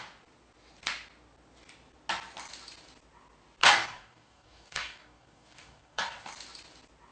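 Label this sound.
knocks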